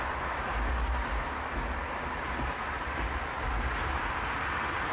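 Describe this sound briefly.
Wind outdoors: gusts buffeting the microphone.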